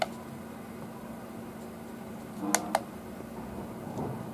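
Push buttons on a small handheld DAB+/FM radio clicking as they are pressed: two quick pairs of clicks, one at the start and another about three seconds in.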